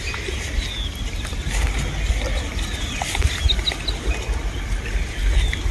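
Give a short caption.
Young desi chickens peeping faintly: short high chirps in small runs of three to five, with a low rumble underneath.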